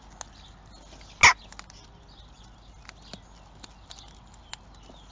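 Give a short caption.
Jackdaws pecking at seed in wooden feeder trays: scattered taps and clicks.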